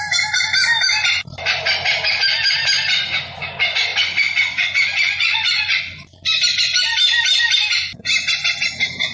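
Von der Decken's hornbill calling: long fast series of clucking notes, broken by a few short pauses and stopping just before the end.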